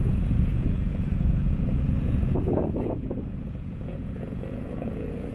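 Distant competition car engine running on the track, fading away about halfway through, over a steady low rumble.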